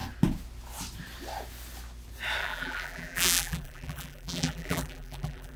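Two wrestlers getting up off a foam wrestling mat and resetting: scattered soft thumps and rustles of bodies and shoes on the mat, with a few breaths or snorts in between.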